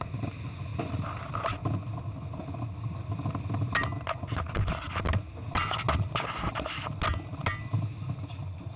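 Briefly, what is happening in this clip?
A Bowler Tomcat's 3.5-litre V8 running, heard from inside the cab as a steady low drone.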